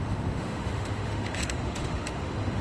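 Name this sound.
metal parts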